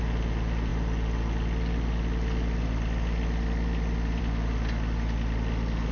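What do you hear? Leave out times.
John Deere 1023E compact tractor's three-cylinder diesel engine running steadily, loud and even throughout.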